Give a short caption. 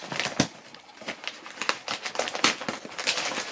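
Brown paper crinkling, crumpling and tearing as a husky rips open a paper parcel with its nose and mouth.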